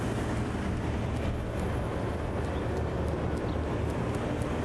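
Steady, loud machine hum with a low rumble, unchanging throughout, with a few faint ticks over it.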